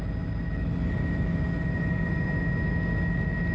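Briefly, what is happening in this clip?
Helicopter in flight heard from inside the cabin: a loud, steady engine and rotor drone with a constant high whine over it.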